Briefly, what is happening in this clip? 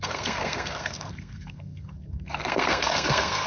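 Several short bursts of water splashing as a hooked smallmouth bass thrashes at the surface beside the boat.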